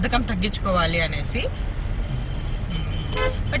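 Steady low road and engine rumble heard inside the cabin of a moving car.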